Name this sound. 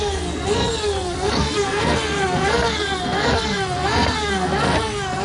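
motorcycle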